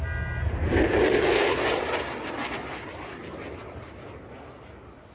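Fighter jet flying past low, its engine noise loudest between about a half and one and a half seconds in. It then fades steadily as the jet flies away, turning duller as the high end drops out.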